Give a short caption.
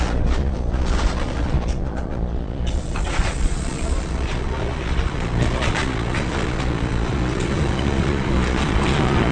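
Train noise.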